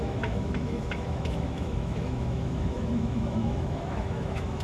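Busy open-air food court ambience: a steady low rumble and hum under distant chatter. Scattered light clicks and clinks come from a spoon against a plate and a clay mortar, a few about a second in and a couple near the end.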